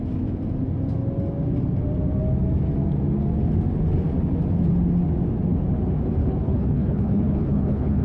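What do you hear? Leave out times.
Inside a moving bus: a steady low rumble of the engine and running gear.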